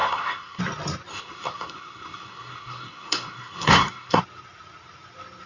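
Handling noise as a security camera and a smartphone are moved about on a desk: a scatter of short clicks and knocks, the sharpest about four seconds in.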